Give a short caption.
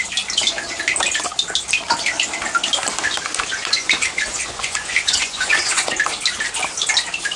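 Meltwater dripping from lake ice into shallow water: a continuous stream of many small overlapping drips.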